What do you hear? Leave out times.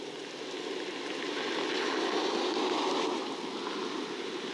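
A rope-driven suspended monorail car running past along its elevated guideway.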